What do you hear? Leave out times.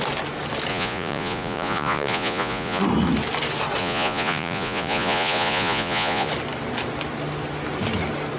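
Plastic snack wrapper being handled and opened: crinkling and clicking in spells.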